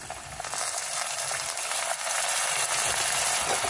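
Fried onions and chillies sizzling in hot oil in a pan, with the chicken gravy masala being sautéed in. The sizzle swells and grows louder about a second in.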